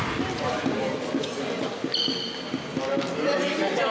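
A basketball bouncing on a hardwood gym floor, a thump about every half second, over background chatter in the gym. A brief high-pitched tone sounds just after the midpoint.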